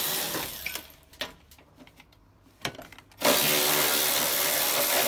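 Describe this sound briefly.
Power tool spinning a socket on an extension to turn a front-suspension height-adjusting bolt under a Toyota Hiace van, raising its nose. It runs in two bursts.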